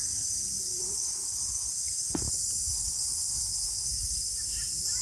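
Steady high-pitched insect chorus, with one sharp click a little over two seconds in.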